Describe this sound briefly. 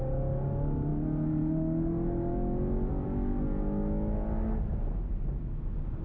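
BMW engine driven hard on track, heard from inside the cabin: its pitch climbs repeatedly and drops back as the car accelerates and lifts, over a steady low road and tyre rumble.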